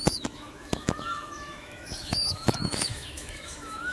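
Short chirping bird calls, several with a pitch that rises then falls, among a handful of sharp clicks and knocks, a few of them strong, about half a second to a second apart.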